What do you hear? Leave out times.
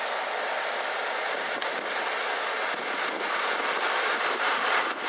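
Class 47 diesel locomotive and its train of coaches running slowly into a station, a steady rumble that grows louder as it draws near.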